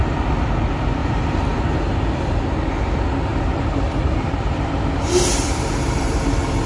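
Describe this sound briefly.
Electric multiple unit running slowly into the platform, a steady low rumble with a faint hum.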